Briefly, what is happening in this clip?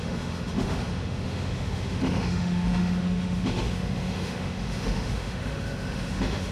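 KiHa 120 diesel railcar running along the line, heard from the cab.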